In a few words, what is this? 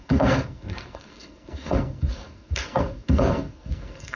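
rolling pin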